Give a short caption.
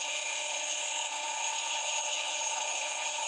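Wood lathe motor starting up and running steadily with a steady whine, while a hand-held turning chisel cuts the spinning wooden pen blank.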